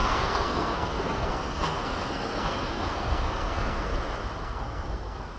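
Sea surf washing and breaking against the concrete blocks at the foot of a pier, a steady rushing noise, with wind buffeting the microphone.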